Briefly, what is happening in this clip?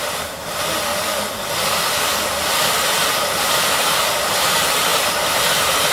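Kato E3-1000 Shinkansen Tsubasa N-scale motor car running on a roller test stand: a soft, even whir of the motor and the wheels turning on the rollers.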